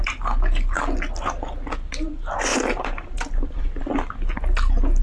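Close-miked mouth sounds of someone chewing a mouthful of pancit chami noodles: wet smacks and small clicks, with one louder, noisy swish about two and a half seconds in.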